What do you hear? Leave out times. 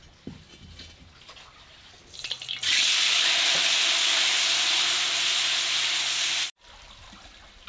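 Running and splashing water with a few knocks.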